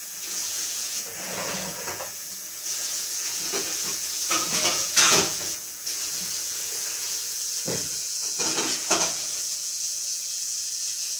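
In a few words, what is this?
pan clatter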